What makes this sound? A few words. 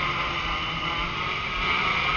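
drone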